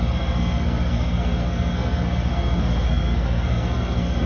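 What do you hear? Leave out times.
Steady low hum of a running motor or appliance, even and unchanging, with a faint higher whine above it.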